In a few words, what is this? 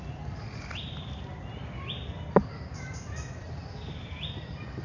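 bird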